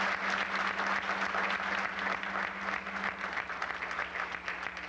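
A banquet audience applauding: a dense round of many hands clapping that thins out and tapers off near the end.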